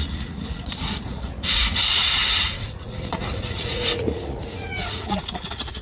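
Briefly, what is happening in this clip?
Thin wooden rolling pin working flatbread dough on a round wooden board.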